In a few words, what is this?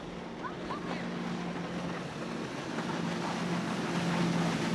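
motorboat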